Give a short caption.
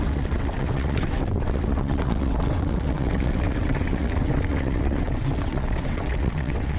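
Steady rush of wind buffeting the camera microphone, with the knobby tyres of an electric mountain bike rolling over gravel as it is ridden at speed.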